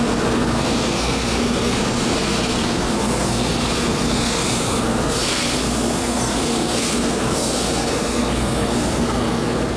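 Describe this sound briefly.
Taiwan High Speed Rail 700T electric train pulling out of a station and gathering speed alongside the platform: a steady loud rumble with a low hum.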